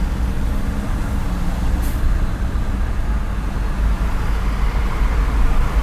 cologne, innere kanalstrasse, traffic in zhe morning - cologne, innere kanalstrasse, traffic in the morning
soundmap: köln/ nrw
im berufverkehr morgens
project: social ambiences/ listen to the people - in & outdoor nearfield recordings
9 June